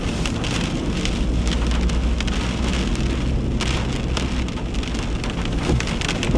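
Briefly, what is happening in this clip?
Wind-driven rain pattering on a truck's windshield and body, heard from inside the cab, with many small drop hits over a steady low rumble.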